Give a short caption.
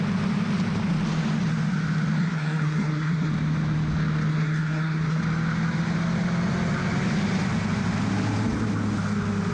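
Williams FW29 Formula One car's engine running at speed, heard from the cockpit.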